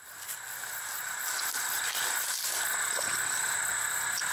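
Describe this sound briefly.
Insects trilling steadily in grassland, with a few light clicks and rustles from a backpack's pocket and buckle being handled.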